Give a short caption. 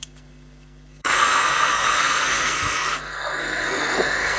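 Air blown hard by mouth through the water filler channel of a Guzzlers water-activated toy car.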